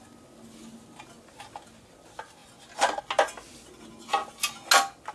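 Clinks and knocks of a small engine's cover, the shroud that carries the recoil starter, being worked into place by hand. A few sharp taps come in the second half, the loudest about four and a half seconds in.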